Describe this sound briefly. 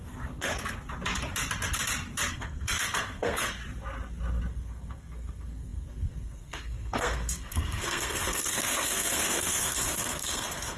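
Sharp, irregular clicks and knocks of feet and hands on an aluminium stepladder.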